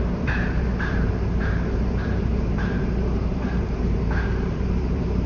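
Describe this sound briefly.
Tow vehicle's engine running steadily with a low rumble while backing the camper trailer into the site.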